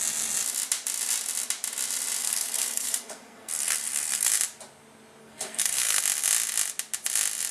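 Wire-feed welder arc crackling and sizzling as it lays weld on sheet-steel body panels. It comes in three runs, with a brief stop about three seconds in and a longer one about four and a half seconds in.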